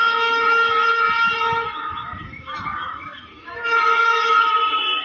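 Train horn sounding twice: one long, steady blast of about three seconds, then after a short gap a second, shorter blast near the end.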